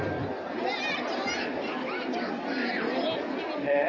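Crowd chatter: many voices talking over one another at once, none standing out.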